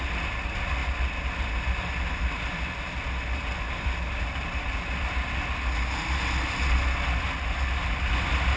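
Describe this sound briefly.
Wind rushing over the microphone of a camera on a moving 2009 Kawasaki KLR 650 dual-sport motorcycle, with its single-cylinder engine and tyres running steadily underneath at road speed.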